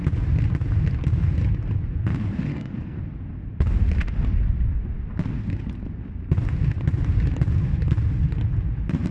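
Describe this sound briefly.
Aerial firework shells bursting in a dense, nonstop barrage.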